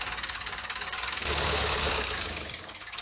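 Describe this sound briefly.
A small boat's engine running.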